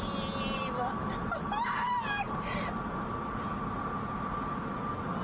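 Steady road and wind noise inside a moving car's cabin at highway speed, with a constant thin whine. A brief voice sound comes about one and a half seconds in.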